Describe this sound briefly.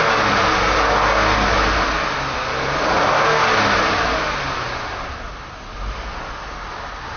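A car driving past.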